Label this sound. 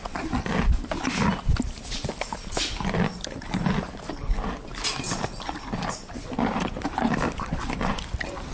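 horse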